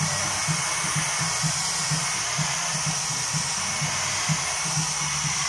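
Hand-held hair dryer blowing steadily, drying white water-based ink printed on umbrella nylon. A faint low pulsing, about twice a second, runs underneath.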